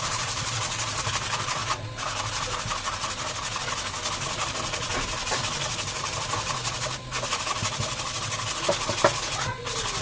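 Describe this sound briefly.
A carved wooden pot handle being sanded by hand with sandpaper.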